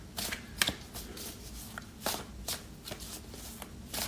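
A deck of metaphorical association cards shuffled by hand, cards dropped from one hand onto the packet in the other: a faint, irregular run of soft card slaps and flicks, about two or three a second.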